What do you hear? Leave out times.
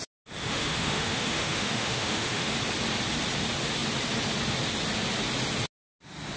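Urami Falls, a waterfall in Nikko, with water falling onto rocks in a loud, steady rush. The sound is cut off abruptly a few times, with brief silences between takes.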